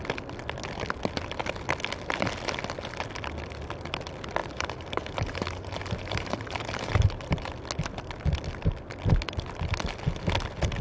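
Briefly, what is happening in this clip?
Outdoor ambience in falling snow: scattered light ticks and clicks over a faint hiss.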